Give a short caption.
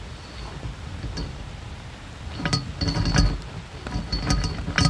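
Drain inspection camera head and its push rod clinking and knocking against the inside of a drain pipe as it is fed along: irregular sharp taps, some in quick clusters, with a faint high tone coming and going behind them.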